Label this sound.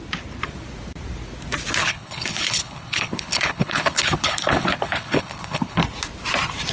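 paper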